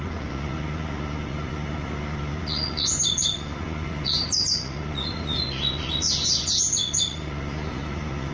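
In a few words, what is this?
songbird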